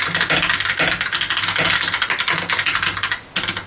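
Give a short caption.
Typing on a Keychron K2 mechanical keyboard.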